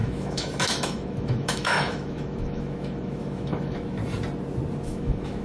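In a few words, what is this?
kitchen clatter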